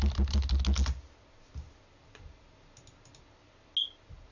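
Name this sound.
keyboard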